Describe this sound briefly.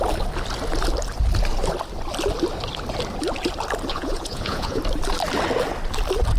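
Hands unhooking a small bream: faint clicks and rustles of fingers, hook and fish, over water lapping at the shore.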